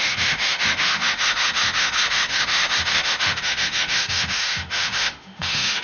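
A 70-grit diamond resin hand pad rubbed fast along the cut edge of a natural stone tile, about five rasping strokes a second, grinding a bevel onto the edge. It pauses briefly near the end, gives a last short burst, then stops.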